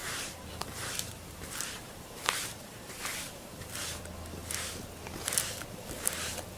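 Grooming glove stroking down a cat's fur in a steady series of soft swishes, about one and a half strokes a second. One sharp click about two seconds in.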